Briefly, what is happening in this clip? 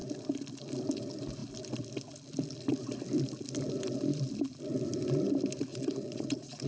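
Muffled water sloshing and gurgling around a camera in the water, in uneven surges.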